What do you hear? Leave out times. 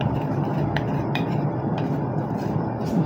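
A few light clinks of dishes and a utensil as thick rendang sauce is poured from one bowl onto a bowl of macaroni, over a steady background hiss.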